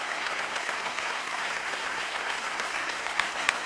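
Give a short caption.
Large audience applauding steadily: a dense mass of handclaps, with individual sharp claps standing out.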